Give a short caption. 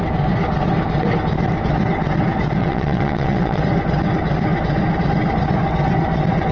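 De Havilland Beaver floatplane's engine and propeller running steadily at low power as it taxis on the water, heard from inside the cockpit. The drone holds an even level with no run-up.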